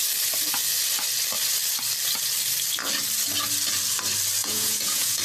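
Chopped garlic frying in hot oil in a steel wok, a loud steady sizzle, with a metal spatula scraping and clicking against the pan as it is stirred.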